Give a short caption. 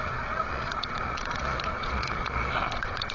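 Rough sea and wind around a fishing boat under way.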